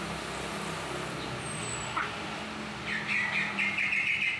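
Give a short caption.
Caged jalak putih (black-winged myna) singing.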